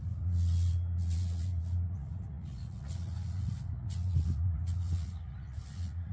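Straw broom sweeping the porch floor: a string of bristly swishes, about one every half second to second, over a steady low drone.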